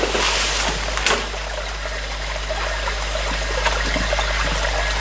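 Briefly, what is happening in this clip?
Small forest stream trickling steadily over rocks, with a few brief knocks and clatters as hollow bamboo poles are handled.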